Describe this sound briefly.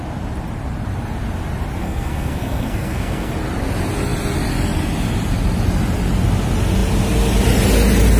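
Road traffic passing on a busy multi-lane street.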